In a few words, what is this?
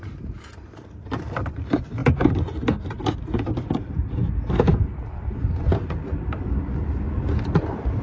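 car exhaust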